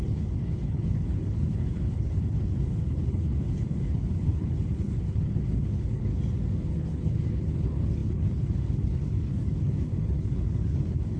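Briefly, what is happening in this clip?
Steady low rumble of jet engines and rushing air heard inside an airliner cabin on final approach with the flaps extended, with a faint steady hum above it.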